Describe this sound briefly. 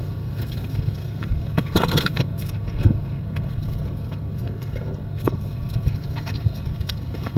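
Cloth rubbing and small handling noises as a phone display panel is wiped clean on a silicone mat.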